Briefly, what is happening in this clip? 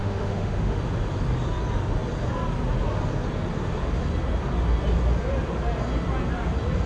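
A steady low rumble with faint, indistinct voices underneath.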